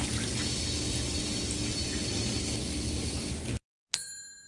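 Water running from a waterfall bath tap into the tub as a steady rush, cut off abruptly about three and a half seconds in. Then a single bright, bell-like ding that rings and fades.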